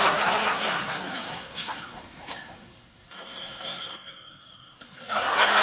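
Studio audience laughter fading away, then a telephone rings once, a short ring of about a second, about three seconds in. The audience laughs again near the end.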